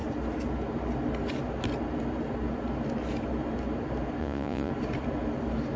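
Tarot cards being handled on a table: a few light, scattered taps and clicks over a steady low room hum.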